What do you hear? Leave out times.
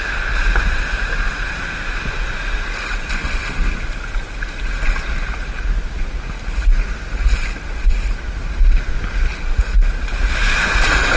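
Small surf washing and paddle splashes around a sit-on-top kayak paddled out through shallow breaking waves, with wind rumbling on the microphone.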